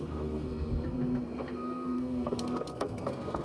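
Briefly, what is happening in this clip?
A 30-tonne excavator running with a hydraulic grab working into a heap of pine trunks and branches.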